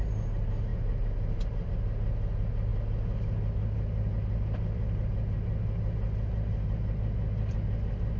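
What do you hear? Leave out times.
Semi truck's diesel engine heard from inside the cab during a slow, tight turn.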